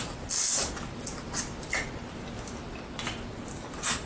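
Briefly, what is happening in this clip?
Wet mouth sounds of a person eating sauce-covered king crab meat: a handful of short, irregular smacks and slurps while chewing.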